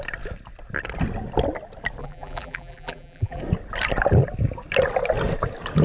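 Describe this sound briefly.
Underwater sloshing and gurgling of water around the camera housing as a diver swims just under the surface, broken by scattered short clicks and knocks.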